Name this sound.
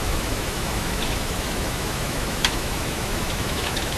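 computer keyboard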